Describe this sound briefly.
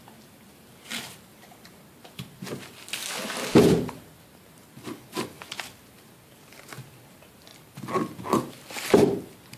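Dog gnawing on a large raw soup bone: irregular crunches and knocks as its teeth work the bone and the bone shifts against the floor.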